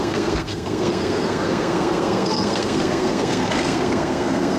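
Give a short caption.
Steady wind and road noise on a police dashcam microphone at the roadside.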